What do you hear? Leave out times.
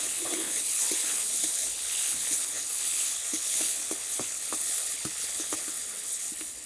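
Chopped tomato, grated carrot and onion sizzling in oil in a metal kadai while a metal spatula stirs them, scraping and clicking against the pan.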